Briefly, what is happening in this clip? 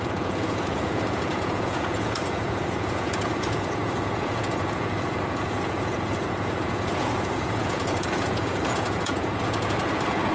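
Truck engine running steadily under load, heard from inside the cab as a low droning hum.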